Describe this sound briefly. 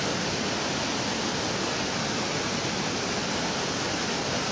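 Waterfall pouring over rock ledges into a pool, a steady loud rush of water.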